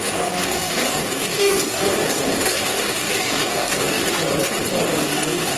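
Meccano model of the Pen-y-Darren steam locomotive running, its gears, flywheel and rods making a continuous metallic clatter.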